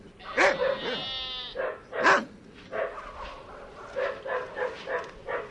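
Animal bleating: a long quavering bleat about a second in, set between sharp shorter cries, followed by a run of short yelping, bark-like calls.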